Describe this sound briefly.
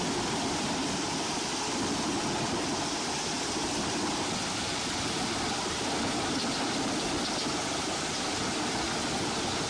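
Truck-mounted wood chipper running under load as a crane feeds whole logs and branches into it.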